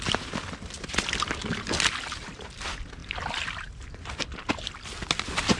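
Footsteps crunching through snow and a body pushing through dry brush, branches scraping and twigs snapping in an irregular run of rustles and cracks.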